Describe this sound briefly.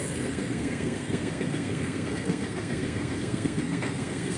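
Freight cars rolling steadily past, their steel wheels clattering over the rails.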